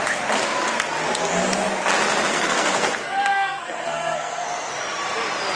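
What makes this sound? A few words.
air horn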